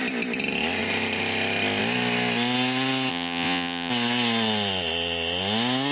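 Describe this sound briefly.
Gas chainsaw running at full throttle cutting into a log. Its pitch drops each time the chain bites into the wood and climbs back, several times.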